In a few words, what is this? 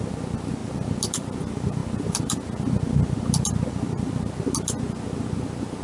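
mouse click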